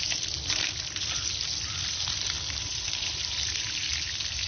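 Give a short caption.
Water from a hose gushing and splashing over brick-and-mortar masonry and running off its edge.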